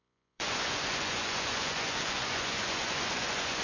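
Loud, steady static hiss that starts suddenly about half a second in, after a moment of near silence: the noise of a blank stretch of videotape after the recording ends.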